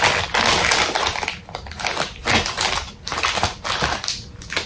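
Packaging crinkling in irregular spurts as a small bag is handled and opened to get at a piece of jewelry.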